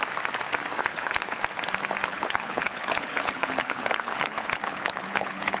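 A large crowd applauding: dense, steady clapping from many hands at once.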